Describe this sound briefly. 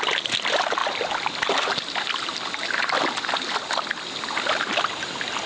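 Shallow muddy water splashing and sloshing as a person wades and scoops fish with a round hand net, many small irregular splashes one after another.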